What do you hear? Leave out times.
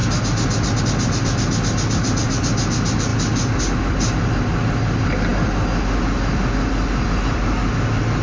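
A heavy diesel engine running steadily at idle.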